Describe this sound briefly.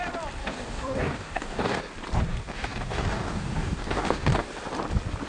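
Mountain bike riding down a stony dirt singletrack: tyres on dirt and loose stones, with the bike clattering and rattling irregularly over the bumps over a constant low rumble.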